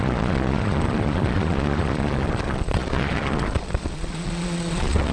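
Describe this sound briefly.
An engine running steadily under a constant rushing noise, its low hum drifting slightly in pitch.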